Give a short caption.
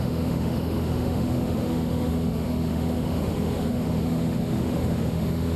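Aeros Skyranger light aircraft's engine and propeller running at steady power in flight, heard from the cockpit: a loud, unbroken drone.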